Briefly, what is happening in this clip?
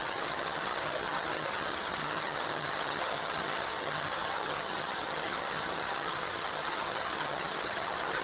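Heavy rain falling steadily on paving, puddles and garden plants: a dense, even hiss with the patter of countless drops.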